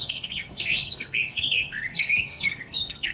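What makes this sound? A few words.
songbird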